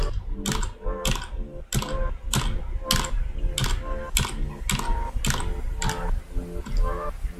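Computer keyboard key tapped over and over, a crisp click about three times a second: the undo shortcut pressed repeatedly, stepping edits back one at a time.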